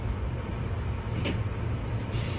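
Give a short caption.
Keihan 600-series electric railcar running: a steady low rumble of wheels on rail with occasional clunks.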